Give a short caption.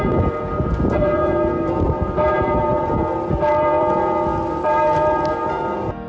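Church bells pealing, strike after strike ringing on and overlapping, with wind rumbling on the microphone.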